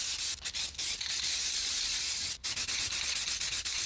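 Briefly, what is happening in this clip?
Aerosol can of high-heat ceramic-coating spray paint hissing.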